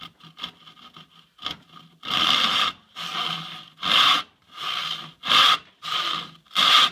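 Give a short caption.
Freshly sharpened Disston hand saw cutting a board clamped in a vise. A few light scratches start the kerf.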